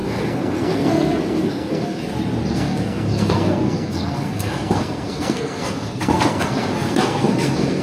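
Tennis racket strikes and ball bounces on a court: several light knocks, the loudest a sharp racket hit about seven seconds in, over a faint background murmur.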